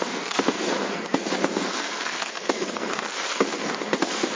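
Aerial fireworks barrage going off: many sharp bangs and pops in quick, irregular succession over a dense crackle as shells launch and burst one after another.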